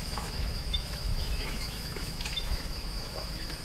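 Steady high-pitched insect drone, with a low background rumble and a few faint ticks.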